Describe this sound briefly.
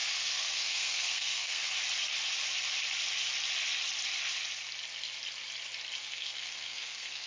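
A spice-rubbed beef roast sizzling as it goes into hot oil in a frying pan to be seared. The sizzle starts suddenly and loud as the meat meets the oil.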